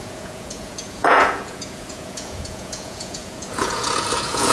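A single sharp knock about a second in, as a crisp bowl of nurungji (scorched-rice crust) is handled and lifted off a plate, with a few faint ticks and a short rustle near the end.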